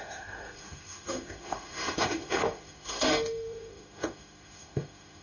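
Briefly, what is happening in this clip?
Scattered knocks and clunks as a hybrid car battery pack's metal housing and a wooden block are shifted and set down.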